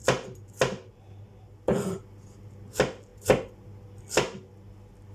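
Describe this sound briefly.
Chef's knife chopping garlic cloves on a wooden cutting board.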